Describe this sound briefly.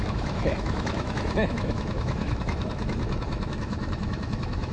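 Small outboard motor running steadily, pushing the skiff through the water, with a few brief swells.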